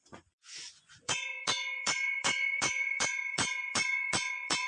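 Improvised work bell, an upright metal pipe, struck in a steady rhythm of nearly three blows a second, each blow ringing on with several clear tones. A few lighter taps come first. It is rung to signal the start of the workday.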